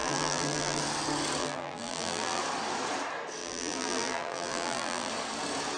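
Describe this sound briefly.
Small 1/24-scale RC drift car (a converted WLtoys K969 with a brushless motor) running on a hard board.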